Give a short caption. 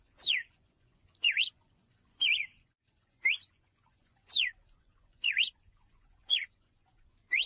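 Campo troupial singing: whistled notes, a harsh note and a fast trill.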